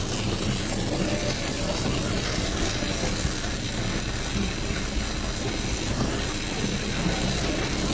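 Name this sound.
welding torch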